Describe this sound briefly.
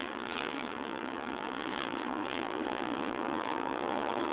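Clear plastic glove crinkling and rubbing against hair as bleach is worked in, irregular rustles over a steady hiss.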